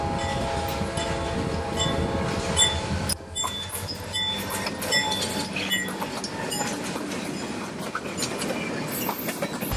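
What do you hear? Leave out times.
Diesel-hauled CSX freight train passing close by: the locomotive's engine running.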